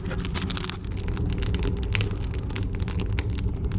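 Wood-fired rocket stove burning hard at full heat, around 2000 degrees: a steady low rumble of the draft with many small, quick crackles from the burning sticks.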